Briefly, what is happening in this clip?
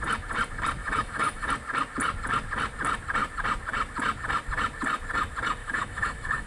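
Jeweller's piercing saw with a fine, thread-thin blade sawing through a metal plate.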